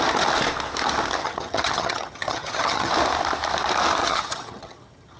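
Brown paper bags crinkling and rustling as they are handled, a dense crackly noise that fades out about a second before the end.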